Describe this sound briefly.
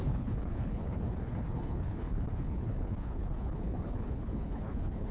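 Bajaj Pulsar 180's single-cylinder engine running under way, its note climbing in pitch several times as the bike accelerates, under heavy wind and road rush.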